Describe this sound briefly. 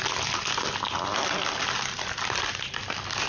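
Plastic packaging crinkling as it is handled and pulled off a product box, in stretches broken by a few short pauses.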